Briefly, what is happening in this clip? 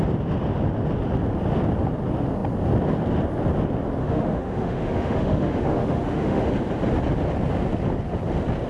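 Steady wind buffeting the microphone over the rush of breaking waves and wake water past a sailing yacht's hull in a rough sea.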